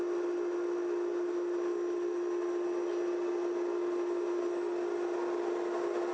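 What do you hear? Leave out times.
A steady machine hum with one strong, constant whining tone, running unchanged throughout.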